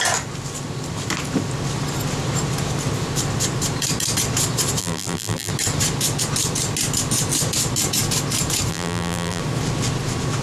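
A brush scrubbing dust off a camera's metal shutter plate, in a run of short, quick, scratchy strokes, about five a second, from about three and a half seconds in until about nine seconds in.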